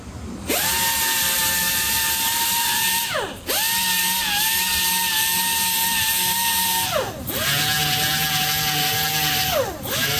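Air-powered random orbital sander sanding a white plastic motorcycle helmet shell, run in four bursts of about three seconds each. Each burst is a steady whine over a loud hiss, and the pitch falls as the sander spins down between bursts.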